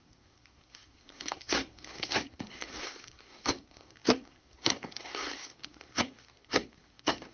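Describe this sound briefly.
Thick glossy slime squeezed, pressed and stretched by hand, its trapped air pockets popping in sharp, irregular clicks and pops.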